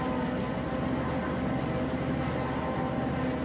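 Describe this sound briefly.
Heavy diesel farm machinery running steadily during corn silage making, a loud even drone with several steady tones and no change in engine speed.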